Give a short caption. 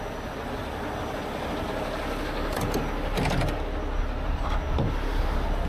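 Heavy rotator tow truck's diesel engine idling steadily.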